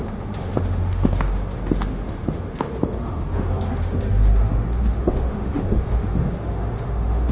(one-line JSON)
{"title": "Berlin: Vermessungspunkt Friedelstraße / Maybachufer - Klangvermessung Kreuzkölln ::: 31.10.2013 ::: 23:50", "date": "2013-10-31 23:50:00", "latitude": "52.49", "longitude": "13.43", "altitude": "39", "timezone": "Europe/Berlin"}